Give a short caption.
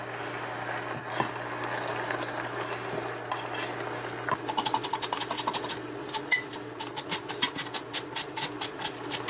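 Food preparation.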